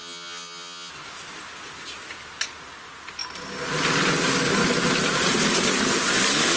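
Echo DLM-310/46P cordless battery lawn mower starting up about halfway through and running with a steady electric whirr from its motor and blade, its pitch shifting near the end as it is pushed. Before it starts there is only a quiet stretch with one sharp click.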